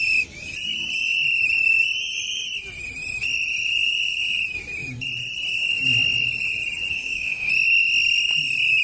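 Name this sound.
whistle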